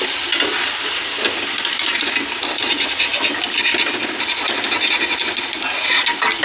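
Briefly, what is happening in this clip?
Litti deep-frying in hot oil in a steel kadhai, a steady sizzle. Over it, a perforated steel ladle scrapes and clicks against the pan as the fried balls are lifted out.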